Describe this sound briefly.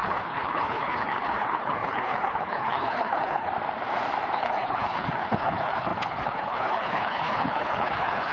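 Jet airliner engines running on the airfield.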